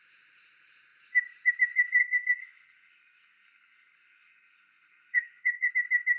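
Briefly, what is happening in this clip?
Golden babbler singing.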